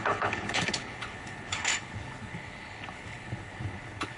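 Light taps and clicks of a putty knife and doll parts being handled on a wooden workboard: a quick cluster in the first second, another about two seconds in, then a few faint ticks.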